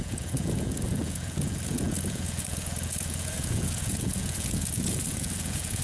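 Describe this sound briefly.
Dry prairie grass burning in a prescribed burn: the fire crackles steadily over a low, gusty rush of wind buffeting the microphone.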